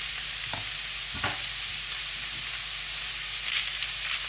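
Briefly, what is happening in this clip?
Food sizzling as it fries in a non-stick wok-style pan, stirred with a silicone spatula.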